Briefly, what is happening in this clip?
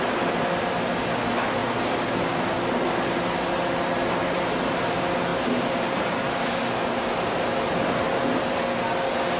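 Factory machinery of a thermoforming line running: a loud, steady rush of noise with a constant hum under it.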